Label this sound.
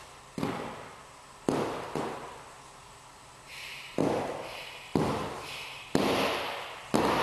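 dumbbell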